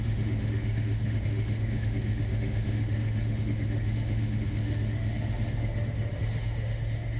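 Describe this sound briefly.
1979 Ford Bronco's V8 engine idling steadily, warmed up to operating temperature.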